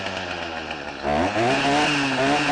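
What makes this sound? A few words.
string trimmer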